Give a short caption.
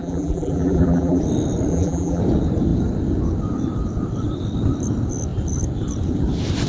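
Late-summer meadow ambience: faint high insect chirps over a low steady rumble of wind on the microphone.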